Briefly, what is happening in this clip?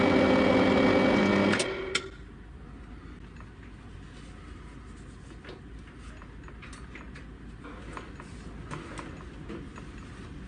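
WEISAN RC210E mini lathe running at a steady speed with an even whine.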